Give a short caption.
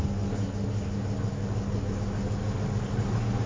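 Miyako MAW-12QS 12 kg washing machine spinning a load of clothes.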